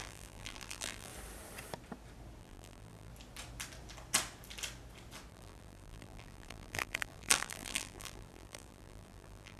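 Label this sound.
plastic bag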